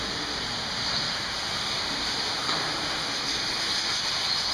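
Several 1/10-scale 4x4 RC buggies running laps on a dirt track, giving a steady high-pitched whirring hiss of motors, drivetrains and tyres that swells a little in the middle.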